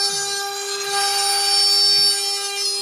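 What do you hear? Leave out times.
CNC router spindle whining at a steady high pitch with overtones while its cutter mills a slot through a coconut-fibre (coir) composite panel.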